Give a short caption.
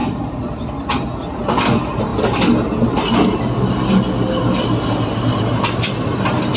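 A passenger train passing at close range on a station track.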